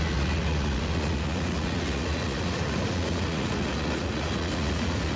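Union Pacific mixed freight train rolling past, its tank cars, boxcars and lumber cars making a loud, steady rumble of steel wheels on the rails.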